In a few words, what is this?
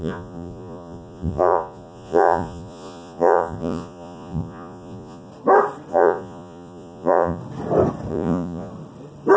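dog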